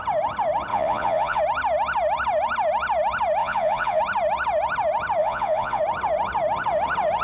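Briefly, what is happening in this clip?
Emergency vehicle siren on a fast yelp.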